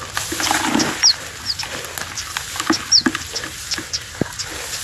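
A small bird's short, high chirps that slide downward in pitch, about five spread over a few seconds, calling repeatedly close by. Scattered clicks and rustles of grass being parted by hand.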